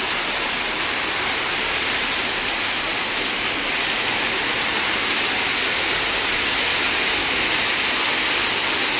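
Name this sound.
traffic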